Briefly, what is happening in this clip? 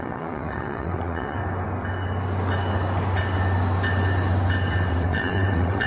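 Caltrain EMD F40PH-type diesel locomotive hauling a commuter train into a station and rolling close past, its engine a steady low hum.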